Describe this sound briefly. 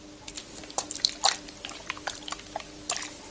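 Typing on a computer keyboard.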